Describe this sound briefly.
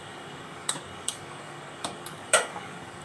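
Crockery being moved about on the worktop: about a dozen short clicks and knocks of bowls against the board and each other.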